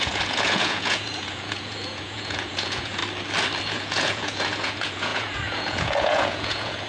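A plastic snack packet crinkling in irregular crackles as it is pulled and torn open by hand. About six seconds in, puffed corn snacks rattle out of it into a plastic bowl.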